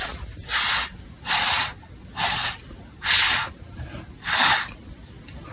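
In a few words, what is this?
breath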